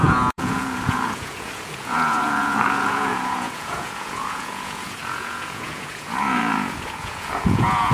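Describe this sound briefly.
Large animals calling again and again.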